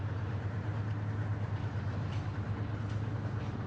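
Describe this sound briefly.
Metre-gauge freight train of loaded cellulose wagons rolling past.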